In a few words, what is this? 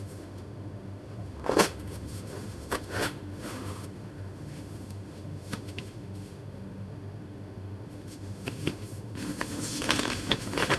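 bubble wrap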